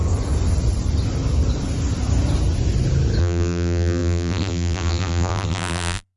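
Evening insects chirring in a steady high-pitched hiss over a low rumble of wind on the microphone, with a few light clicks near the end. The sound cuts off abruptly about five and a half seconds in.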